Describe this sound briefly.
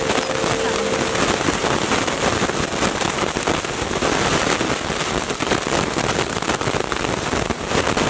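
Steady heavy rain falling, a dense continuous patter.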